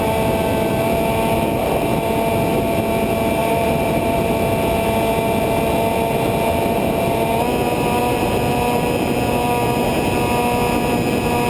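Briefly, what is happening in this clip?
Radio-controlled model airplane's motor and propeller heard from an onboard camera: a steady whine over heavy wind rush.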